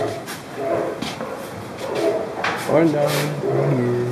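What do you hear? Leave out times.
Indistinct voices murmuring, with a few short clicks scattered through.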